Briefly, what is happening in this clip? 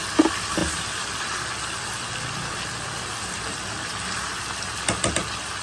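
Marinated chicken drumsticks sizzling in hot oil in a nonstick frying pan as they are turned, a steady sizzle that eases slightly.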